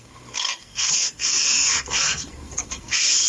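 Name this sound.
drill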